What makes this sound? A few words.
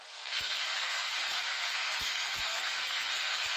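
audience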